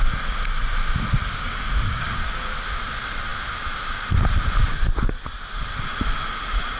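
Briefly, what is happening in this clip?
Steady rush of an underground waterfall pouring into a cave pool.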